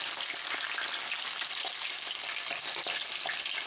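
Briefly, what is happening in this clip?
Hot oil sizzling steadily around a whole burbot frying in a pan, with a constant scatter of small crackles and pops.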